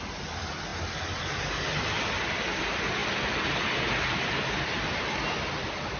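Diesel truck engine running steadily at idle, heard from inside the cab, under broad traffic noise; a rushing hiss builds up over a couple of seconds and then eases off.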